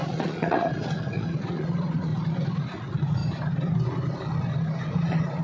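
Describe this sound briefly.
A few sharp metallic clinks and knocks as a large hydraulic cylinder is handled and lowered off a bottle jack.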